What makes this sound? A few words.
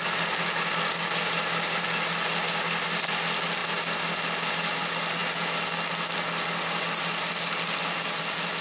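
locomotive engine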